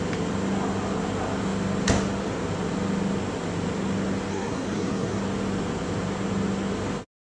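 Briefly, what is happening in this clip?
Steady mechanical hum, like a ventilation fan running.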